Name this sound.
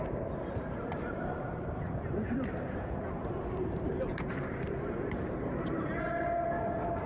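voices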